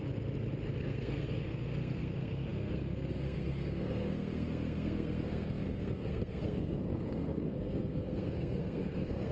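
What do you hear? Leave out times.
Small engine of a mini hotrod running loud and close to the mounted camera, its note rising and falling as it speeds up and slows in city traffic.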